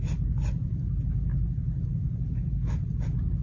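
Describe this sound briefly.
A pen scratching on sketchbook paper in several short strokes, drawing lines, over a steady low hum.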